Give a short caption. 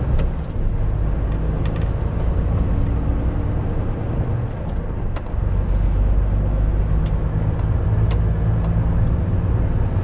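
Volvo FH 460 truck's 13-litre inline-six diesel engine running, a steady low drone heard from on board while driving.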